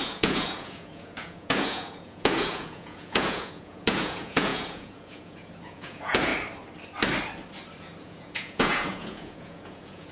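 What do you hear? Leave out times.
Boxing gloves punching a hanging heavy bag in quick combinations.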